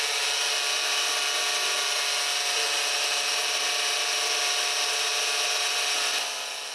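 Milling machine running a small end mill that is cutting the inside walls of a casting's pocket: a steady high whine and hiss of spindle and cut. Near the end it drops sharply to a quieter steady hum.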